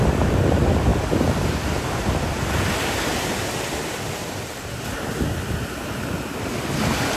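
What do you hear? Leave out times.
Ocean surf breaking over and between rocky outcrops and washing into a cove.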